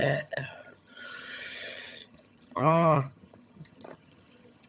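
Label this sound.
human voice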